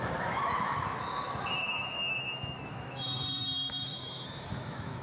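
Two steady whistle blasts at different pitches, the first about one and a half seconds in and a higher one just after two and a half seconds in, lasting about a second each, over a general gym hubbub; a sharp knock near the end.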